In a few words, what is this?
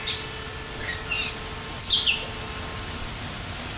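bird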